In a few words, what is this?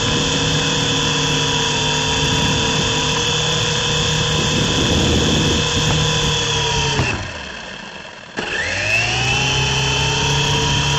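RC helicopter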